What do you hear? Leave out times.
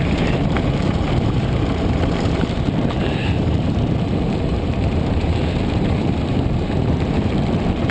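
Mountain bike descending fast on a gravel road: wind rushing over the camera microphone mixed with tyre noise on the gravel, with scattered clicks and rattles.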